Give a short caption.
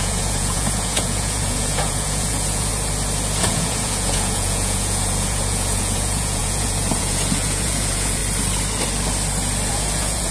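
A New Holland Kobelco E 50.2 C mini excavator's diesel engine runs steadily over water gushing and splashing through a breached beaver dam, with a few faint knocks.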